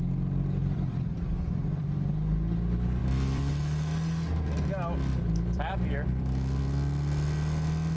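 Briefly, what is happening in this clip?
A Honda Z600's small two-cylinder engine running as the car drives.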